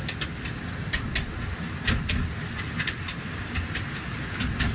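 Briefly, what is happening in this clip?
Riding in the open carriage of a small tourist train: a steady low rumble of the moving train with frequent rattling clicks from the carriage.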